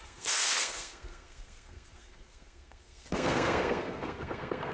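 Zink Z1 firework rocket's break charge bursting overhead: one sharp bang about three seconds in, echoing as it dies away. A short loud hiss comes about half a second in.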